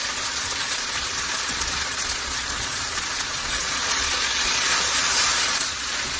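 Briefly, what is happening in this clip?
Stir-fried somen noodles and vegetables sizzling steadily in a frying pan, with a couple of clicks from the spatula.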